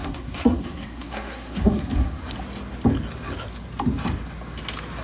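Light metal knocks and clinks, about five spread over a few seconds, from a brake caliper and its pads being worked against the rotor and bracket. The pad keeps slipping because the caliper piston is not pushed back far enough to clear the rotor.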